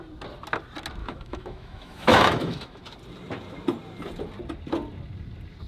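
Scattered knocks and clanks from a BMW E36 being unloaded off a metal flatbed car trailer, with one louder, noisy thump about two seconds in.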